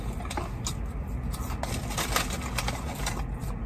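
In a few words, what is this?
paper bag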